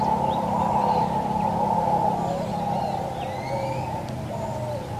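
Mantled howler monkeys roaring in a drawn-out chorus that eases off after about two seconds, with small birds chirping over it.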